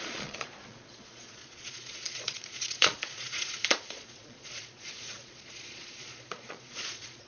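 Plastic bubble wrap crinkling and rustling as it is unwrapped from a small product, with a few sharp clicks of packaging being handled, the loudest about two and a half and three and a half seconds in.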